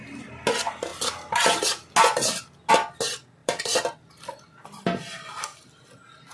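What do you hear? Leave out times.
A metal bowl and spatula clattering against an aluminium wok as wet leafy greens are tipped in and pushed around.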